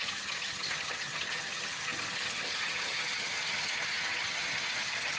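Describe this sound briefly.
Chopped onions and ginger-garlic paste frying in hot oil in a wok, a steady sizzle and crackle while a spatula stirs them. The onions are sautéing until soft.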